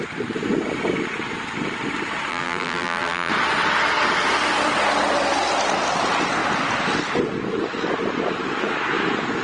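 Twin turboprop engines of a Dash 8-200 running with propellers spinning, a steady loud roar and hiss. The hiss swells in the middle and drops off sharply about seven seconds in. Gusty rumble underneath from wind on the microphone.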